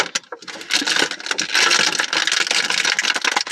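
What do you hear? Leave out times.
Clear plastic toy packaging crinkling and crackling as it is handled and pulled apart by hand, a dense run of crackles with a few short pauses.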